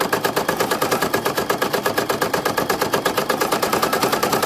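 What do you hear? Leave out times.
Home embroidery machine stitching out a design at speed: a steady, rapid, even rattle of needle strokes that runs without a break.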